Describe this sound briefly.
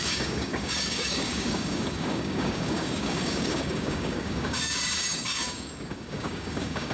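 Freight train's covered hoppers and boxcars rolling past close by: a steady rumble of steel wheels on rail with clicking over the joints. High wheel squeals come and go a few times.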